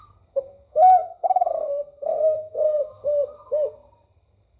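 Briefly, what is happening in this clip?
Spotted dove (tekukur) cooing.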